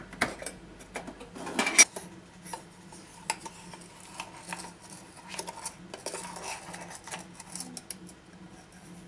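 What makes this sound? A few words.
blender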